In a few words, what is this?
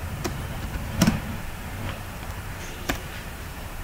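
keyboard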